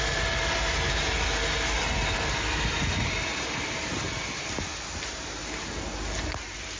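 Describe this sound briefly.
Low rumbling wind noise on a phone microphone outdoors.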